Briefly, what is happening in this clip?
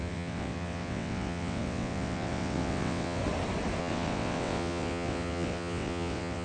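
Steady outdoor rushing noise.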